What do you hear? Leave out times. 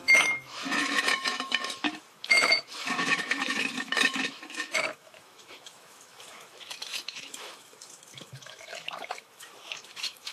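Highball being made: liquid poured into a glass amid clinks of glass and dishes.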